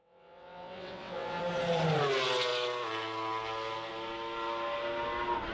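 MotoGP racing motorcycle's 1000 cc four-stroke engine at high revs. It fades in and is loudest about two and a half seconds in, where its pitch falls as it goes by. It then holds a steady note, with drops in pitch about three seconds in and again near the end.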